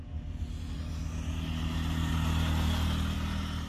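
KTM RC390's single-cylinder engine as the motorcycle approaches and passes the roadside at steady revs, growing louder to a peak about three seconds in, then easing off a little.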